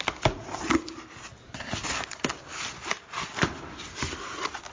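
Scissors slitting the packing tape along a cardboard box's seam, then the cardboard flaps being pulled open: irregular scrapes and rustles with sharp clicks.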